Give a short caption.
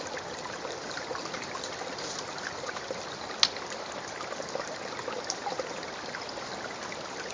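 Small, shallow forest stream trickling over stones in a steady babble.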